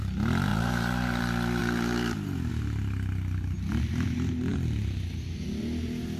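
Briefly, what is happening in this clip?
Kawasaki Brute Force 750 ATV's V-twin engine revving up and down over and over as it spins its bald stock tires through sand and mud.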